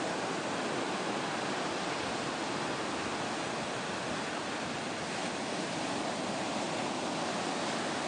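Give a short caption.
Ocean surf breaking and washing up a sandy beach: a steady wash of waves, with no single crash standing out.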